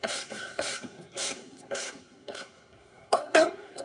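Ratchet wrench with a socket extension tightening the trailer hitch's middle mounting bolt, clicking in strokes about every half second. A couple of sharper, louder knocks come near the end.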